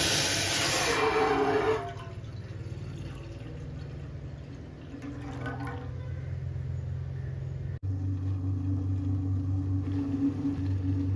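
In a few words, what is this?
water pouring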